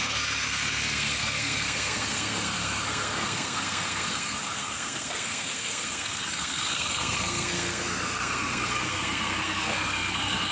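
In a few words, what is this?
tractor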